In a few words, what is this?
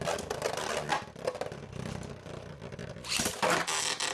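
spinning top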